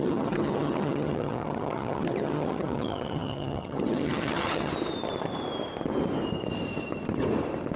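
Fireworks: firecrackers popping and crackling over a steady hiss, with a long whistle sliding slowly down in pitch from about three seconds in.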